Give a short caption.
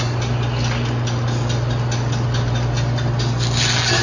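Light scattered clicks and taps of a metal spatula against a stainless steel frying pan as bread rounds are slid in, over a steady low hum.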